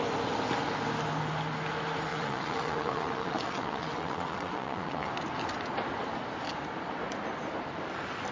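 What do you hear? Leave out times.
Class 465 Networker electric multiple unit approaching over pointwork, its wheels clicking over the rail joints and points.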